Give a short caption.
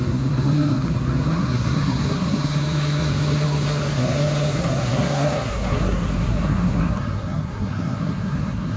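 Lifted pickup truck's engine running as it drives.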